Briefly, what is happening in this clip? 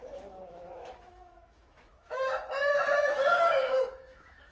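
Rooster crowing.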